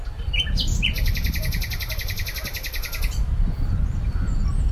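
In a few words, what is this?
bird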